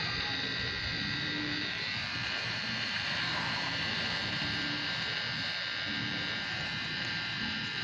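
Electric hair clipper running with a steady buzz as it is worked over hair.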